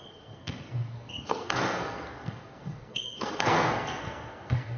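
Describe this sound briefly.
A squash rally: repeated sharp strikes of the ball off rackets and the walls of a glass court, mixed with short high squeaks of shoes on the court floor.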